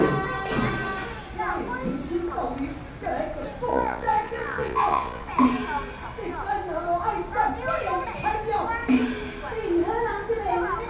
Buddhist Temple, Luzhou - Taiwanese Opera
in the Temple Square, Taiwanese Opera, Binaural recordings, Sony PCM D50 + Soundman OKM II
New Taipei City, Taiwan